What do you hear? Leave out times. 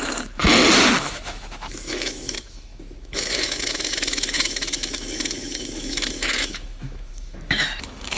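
A person eating noisily on purpose: loud crunching and chewing, with a few sudden loud noises along the way.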